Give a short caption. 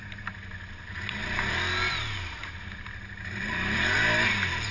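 ATV engine idling with scattered clicks and knocks.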